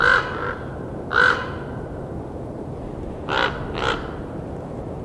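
A bird calling four times in short calls, two about a second apart near the start and a quicker pair about three and a half seconds in, over a faint steady hiss.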